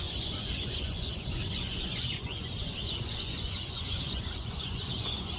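A chorus of many small birds chirping and twittering at once, a steady high-pitched wash of calls.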